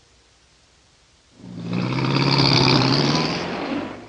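A car driving past, its engine hum and tyre noise swelling about one and a half seconds in and fading away near the end.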